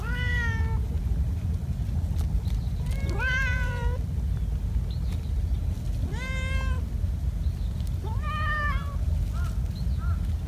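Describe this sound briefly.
Domestic cats meowing.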